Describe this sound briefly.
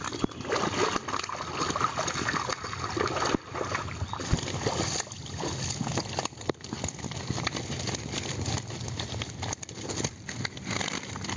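Water splashing and sloshing around a net fish trap full of live fish and crabs being handled in a stream, with several sharp knocks along the way.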